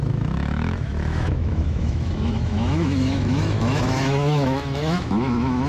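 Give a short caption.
Enduro dirt bike engines revving as bikes ride past on the track, the pitch rising and falling again and again as the riders work the throttle.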